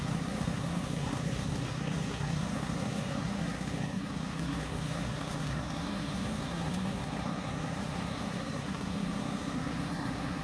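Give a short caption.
An engine running steadily, with the crackling arc of a wire-feed welder as it welds a caster swivel to a steel cart frame.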